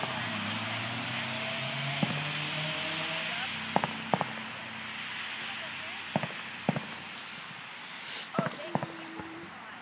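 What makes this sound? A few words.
fireworks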